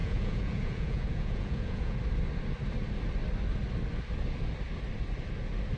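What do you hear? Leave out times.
Car driving along a highway: a steady, loud rumble of road and wind noise, heaviest in the low end, with a faint steady hum.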